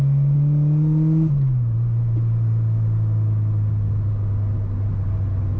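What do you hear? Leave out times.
Car engine heard from inside the cabin, its revs rising and falling as it is driven.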